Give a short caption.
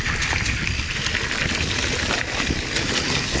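Electric mountain bike riding rocky dirt singletrack: tyres crunching over gravel and stones, with a steady run of small knocks and rattles from the bike over the bumps.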